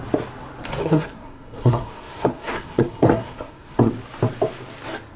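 Footsteps and knocks of shoes on a catamaran's companionway steps while climbing down into the hull: a string of irregular knocks and thumps, loudest about three seconds in.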